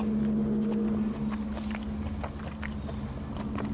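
A steady low mechanical hum, like a motor running, throughout. A few faint soft clicks of fingers handling food sit on top of it.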